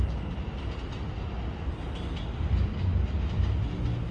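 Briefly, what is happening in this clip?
R160 subway train running away along the elevated track: a steady rumble of wheels on rail with light clatter and a faint high whine.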